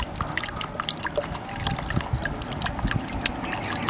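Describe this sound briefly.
Water from a small pond pump's outlet trickling and splashing into the pond: a steady patter of drips and trickles.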